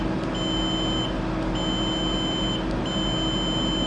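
Beeper of a Rohde & Schwarz HMC8012 bench multimeter sounding in diode-test mode as the probes touch the component: a steady high tone, on and off in beeps of about a second with short gaps between them.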